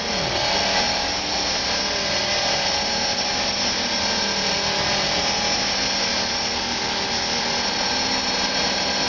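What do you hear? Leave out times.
E-sky Belt CP electric RC helicopter in flight: a steady whine from the electric motor and gears, with the rotor whirring. The lower pitch wavers up and down again and again as the helicopter manoeuvres.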